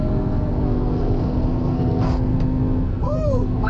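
Audi S3's turbocharged 2.0-litre four-cylinder engine and tyre noise inside the cabin at highway speed, holding a steady pitch. About three seconds in, a short rising-and-falling vocal sound comes over it.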